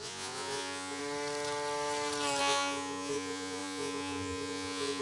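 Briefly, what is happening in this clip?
Portable battery-powered electric grass trimmer's motor running with a high whine, its pitch wavering.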